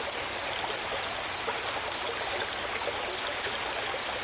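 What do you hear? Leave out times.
Crickets trilling in a steady chorus, a high, rapidly pulsing drone, over the continuous rush of flowing river water.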